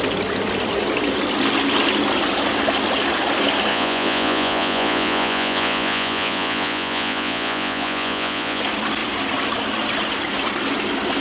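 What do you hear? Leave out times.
Aerated pond filter chamber bubbling and churning steadily as air rises through a bed of floating Kaldnes moving-bed media.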